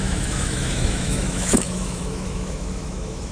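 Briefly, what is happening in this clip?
Rally vehicle engine running steadily with a low hum, slowly fading as it draws away.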